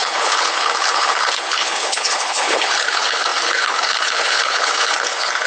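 Hand screwdriver backing out the screws of a wall switch's cover plate and mounting strap: scattered small clicks and scrapes of the tip working the screws, with the plastic plate coming away.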